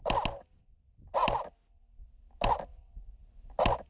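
G&G Firehawk airsoft electric rifle fired in single shots: five sharp snaps, each with a short noisy tail. The first two come close together, then one about every second and a bit.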